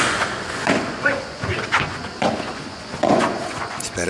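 Padel rally: the ball being struck by paddles and bouncing off the court, a series of sharp knocks about half a second to a second apart, the loudest just after three seconds in.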